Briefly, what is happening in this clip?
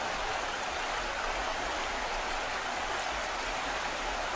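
Flowing river water: a steady, even rush.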